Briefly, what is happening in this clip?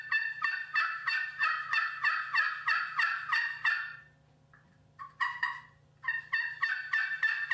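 Wood-pot turkey call with a glass surface, scratched with a cherrywood striker to make hen yelps.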